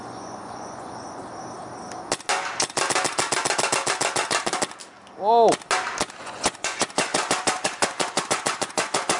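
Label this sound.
paintball marker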